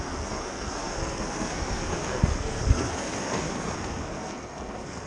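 Whitewater of a river rapid rushing and hissing around a kayak, easing off near the end as the boat passes into calmer water. A couple of short low thumps about two and a half seconds in.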